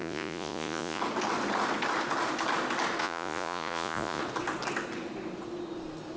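Audience applauding: a spatter of many hand claps that thins out and fades about five seconds in.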